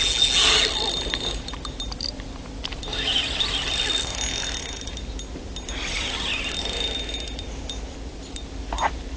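Spinning reel cranked under the load of a hooked fish: a faint mechanical whir with fine clicking from the reel's gears, and a faint high tone that comes and goes.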